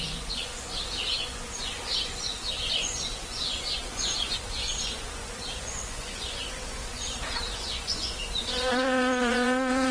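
Honeybee buzzing as it flies close by, a steady hum heard briefly at the start and again, louder, for the last second and a half. Rapid high chirps repeat in the background throughout.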